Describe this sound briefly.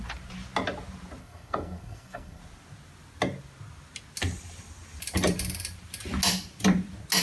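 Clicks, clacks and knocks of a wax injector's mould clamp mechanism being worked.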